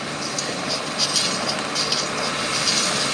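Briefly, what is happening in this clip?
New Holland T5060 tractor engine running under load while pulling a Massey Ferguson 124 small square baler, with the baler's mechanism clattering and clicking as it picks up and packs straw.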